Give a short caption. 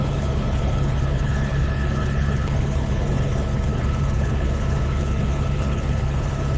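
Helicopter engine and rotor noise heard from inside the cabin in flight: a steady low drone with a few faint, steady whines above it.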